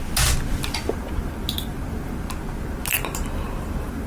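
Scattered clicks of a computer keyboard and mouse, a few separate strokes with the two sharpest about half a second in and about three seconds in.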